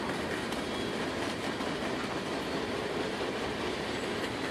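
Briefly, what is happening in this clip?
Empty covered grain hopper cars of a Canadian Pacific freight train rolling past, their steel wheels running on the rails in a steady, unbroken noise.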